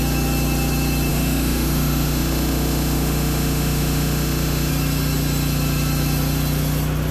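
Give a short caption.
Hudson Oscar 336 portable band sawmill running steadily under its engine.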